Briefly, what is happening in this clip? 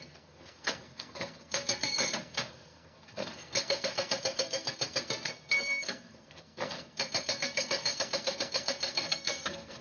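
GBN 210TL hydraulic rock breaker hammering its chisel into rock.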